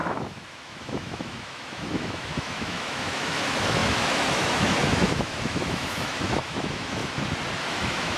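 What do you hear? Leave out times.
Wind buffeting the camera microphone on a high balcony, a rushing noise that swells in gusts and flutters in short bursts, with the wash of surf breaking on the beach below underneath it.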